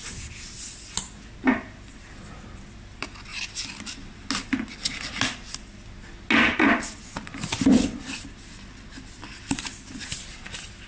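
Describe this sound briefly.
Cardboard watch box handled and opened by hand: scraping, rustling and small knocks of paperboard as an inner box is slid out of the outer sleeve.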